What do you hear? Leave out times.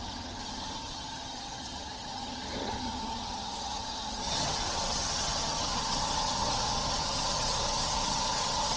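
A high-pressure sewer jetter's engine-driven pump running steadily.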